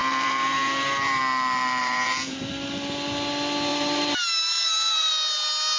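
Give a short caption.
Parkside PADM 1250 planer-thicknesser running in thicknessing mode at a 0.5 mm cut on oak, a loud steady machine whine.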